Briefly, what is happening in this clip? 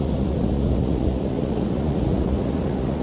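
Atlantic Ocean surf breaking on a sandy beach.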